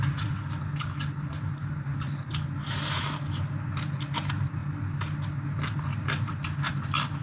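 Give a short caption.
Close-up chewing and crunching of raw cabbage, lettuce and papaya salad.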